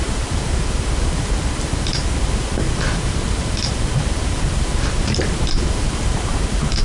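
Scattered clicks of a computer mouse and keyboard, about seven at irregular intervals, starting about two seconds in, over a steady faint hiss and low hum.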